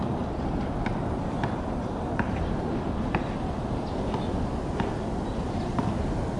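Steady outdoor background rumble, with faint short high ticks scattered irregularly about once a second.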